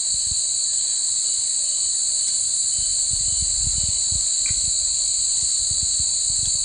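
Insects trilling steadily at a high pitch, with scattered soft low thumps coming in from about two and a half seconds in.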